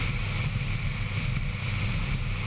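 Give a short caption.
Racing powerboat running flat out at sea, its engine noise mixed with heavy wind buffeting on a deck-mounted microphone.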